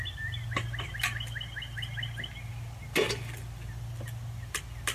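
A bird sings a fast series of repeated chirps over a steady low hum. A few light clinks come through, then a loud single metal clank about three seconds in as the emptied steel charcoal chimney starter is set down beside the smoker.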